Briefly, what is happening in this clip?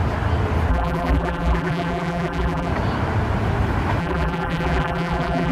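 Steady outdoor background noise with a low rumble, with no single event standing out.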